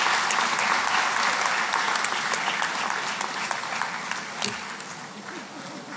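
Audience applause, a dense patter of hand claps with some sharp single claps, thinning and dying away over the last couple of seconds.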